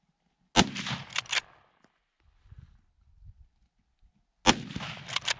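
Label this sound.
rifle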